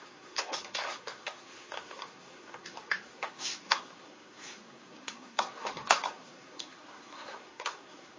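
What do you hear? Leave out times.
A dog working a Dog Brick treat puzzle toy: irregular clicks, knocks and clatter as the sliding blocks and pieces are shoved about.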